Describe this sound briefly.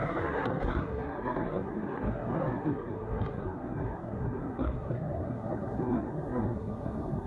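Storm noise.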